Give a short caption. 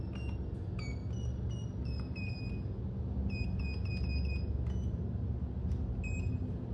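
Lift car operating-panel floor buttons beeping as they are pressed one after another: about fifteen short, high beeps at irregular spacing, several in quick runs, over a steady low hum.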